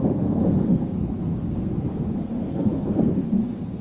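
Low, steady underwater rumble with no distinct events.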